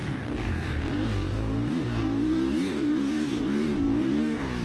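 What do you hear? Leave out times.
GasGas 450 four-stroke single-cylinder motocross bike with a race-built engine, ridden hard.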